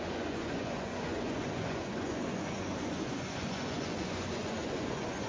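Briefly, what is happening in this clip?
Freight train cars rolling past close by, their steel wheels clattering over the rails in a steady loud rumble, with brief sharp high squeals now and then.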